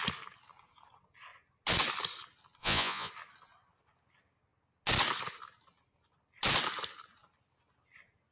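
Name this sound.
gunshot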